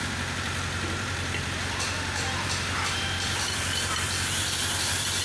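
Plastic bag crinkling as it is pulled over a metal wheel hub, in short crackles mostly in the middle, over a steady low machine hum.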